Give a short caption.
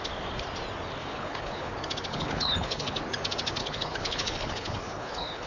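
Small songbirds chirping and twittering over a steady outdoor hiss.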